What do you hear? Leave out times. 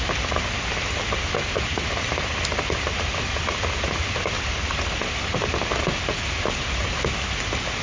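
Steady rain falling on leaves, grass and wet paving.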